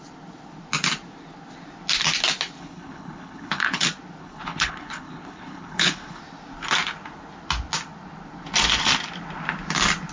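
Loose Lego plastic pieces clicking and clattering as they are handled, picked from a pile and set down on a table: irregular sharp clicks, sometimes a few in quick succession.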